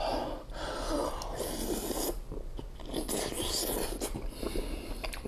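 Close-miked mouth sounds of a person eating soft pig brain: breathy air sounds at first, then wet lip smacks, clicks and chewing from about two and a half seconds in.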